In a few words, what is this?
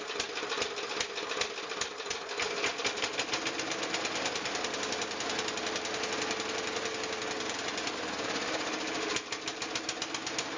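lawn mower engine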